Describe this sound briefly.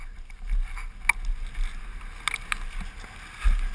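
Mountain bike descending a downhill trail, heard from a helmet-mounted camera: wind buffeting the microphone in surging low rumbles over steady tyre and trail noise, with scattered sharp clicks and rattles from the bike.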